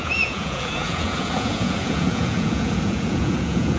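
Maruti Gypsy 4x4 driving through a shallow river: its engine running under the rush and splash of water, with wind buffeting the microphone, growing gradually louder.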